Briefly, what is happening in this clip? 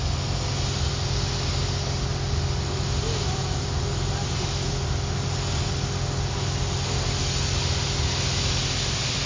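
Pressure washer running: a steady motor hum.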